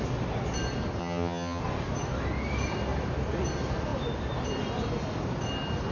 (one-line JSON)
{"title": "Saint Stephens Green, Dublin, Co. Dublin, Ireland - Summer Afternoon, City Park, Central Dublin", "date": "2013-07-18 14:00:00", "description": "City park - rare sunny afternoon in Dublin - people in droves sitting about on the grass.", "latitude": "53.34", "longitude": "-6.26", "altitude": "14", "timezone": "Europe/Dublin"}